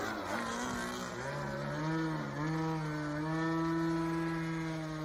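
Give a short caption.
Glow engine of a radio-controlled Yak-55M aerobatic model plane running in flight.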